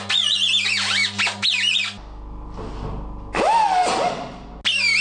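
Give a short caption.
Small air-powered rotary sander grinding the edge of a hole in a tractor hood.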